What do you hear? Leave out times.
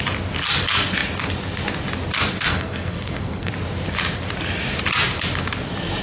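Plastic 3x3 Rubik's cube being turned by hand: sharp clicks of the layers snapping round, in irregular clusters with short pauses between.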